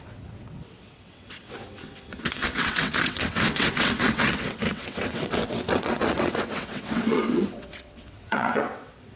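A bread knife sawing through the crisp, flaky crust of a baked croissant loaf: a run of rapid rasping strokes lasting about five seconds, followed near the end by one short, loud crunch.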